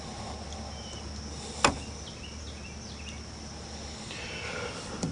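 Outdoor ambience: a steady high insect drone with a low hum beneath it that stops about three and a half seconds in. A single sharp knock about one and a half seconds in, and a fainter one near the end.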